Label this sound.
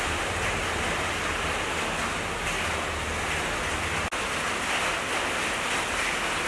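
background noise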